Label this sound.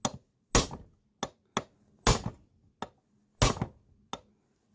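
hammer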